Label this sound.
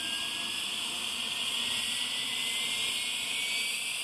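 jet engine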